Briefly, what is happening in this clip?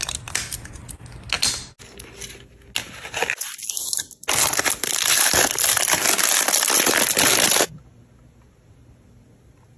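Close-up handling of makeup packaging: a few sharp clicks.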